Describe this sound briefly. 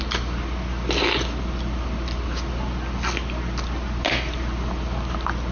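Sun-dried river clam shells clicking and cracking as they are pried open by hand and eaten.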